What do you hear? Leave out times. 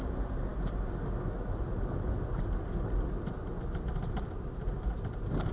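Steady low rumble of a moving car's engine and tyres on the road, heard from inside the cabin. A few short knocks and rattles come through.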